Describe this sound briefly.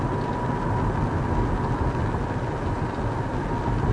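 Steady low noise of a vehicle in motion, with a thin steady tone sitting above it.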